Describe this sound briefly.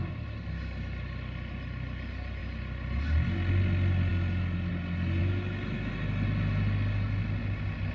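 Diesel engine of a Faresin 6.25 telehandler running and revving up and down as it works.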